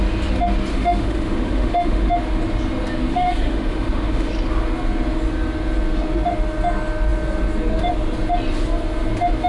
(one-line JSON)
{"title": "yokohama, post office", "date": "2011-07-01 12:34:00", "description": "At the yokohamamimato post office. General atmosphere and the sound of two banking machines.\ninternational city scapes - topographic field recordings and social ambiences", "latitude": "35.45", "longitude": "139.64", "timezone": "Asia/Tokyo"}